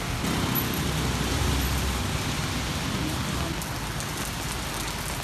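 Heavy rain falling on a street, a steady hiss of rain with road traffic sound underneath.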